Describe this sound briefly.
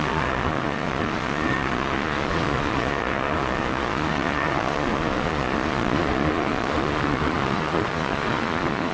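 Steady jet roar of a Boeing 777-200ER's two engines at taxi power, mixed with wind on the microphone.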